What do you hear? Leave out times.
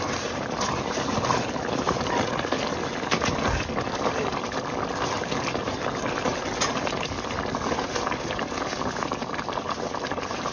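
A pot of chicken and vegetable soup bubbling at a steady boil.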